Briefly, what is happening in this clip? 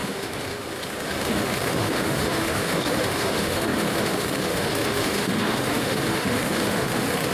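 Cassava harvester running.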